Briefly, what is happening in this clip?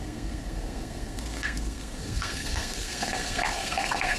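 Sardines in tomato sauce sizzling in a hot frying pan of fried onions while a spoon stirs and breaks them up, clinking and scraping against the pan.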